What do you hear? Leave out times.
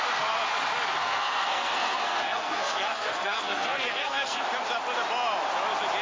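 Stadium crowd noise at a college football game: a steady mass of many voices from a large crowd, with no single voice standing out.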